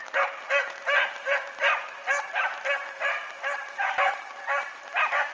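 Young Italian hare hounds (piccolo lepraiolo) giving tongue: a steady run of short, high yelping cries, about two or three a second, the voice a scenthound gives while working a scent trail.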